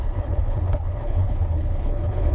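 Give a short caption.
Steady low wind rumble buffeting the microphone of a camera on a moving gravel bike, with faint higher hums over it.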